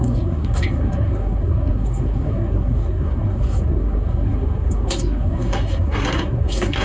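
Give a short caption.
Chunks of boiled beef being laid and pressed by hand into broth in a wok.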